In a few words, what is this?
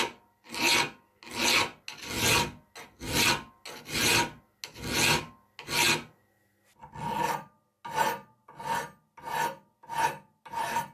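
metal file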